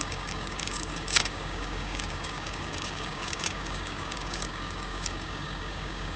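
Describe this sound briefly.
Plastic wrapper of a dog treat crinkling as it is peeled open by hand.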